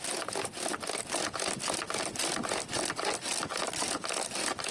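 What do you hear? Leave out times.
Bow drill in use: a wooden spindle grinding in a wooden hearth board, capped by a high-carbon steel belt-buckle bearing block.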